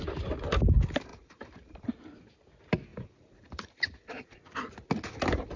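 A golden retriever's paws thudding and scuffing on dry dirt and pine needles as it runs after a thrown ball, scattered irregular footfalls with a heavy thump about half a second in.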